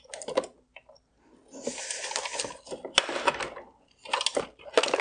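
Plastic LED projector module of a 2016–2019 GMC Sierra headlight being twisted and popped off its mount in the plastic housing: a click, then several short bouts of scraping, rattling and clicking of hard plastic.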